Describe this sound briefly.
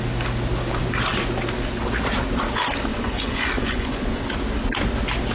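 A four-week-old kitten playing with a ball.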